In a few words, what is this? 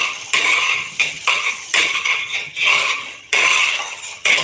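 ladle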